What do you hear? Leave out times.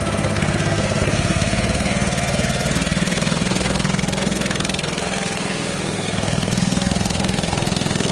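A motor engine running steadily at low revs, with a constant hiss over it.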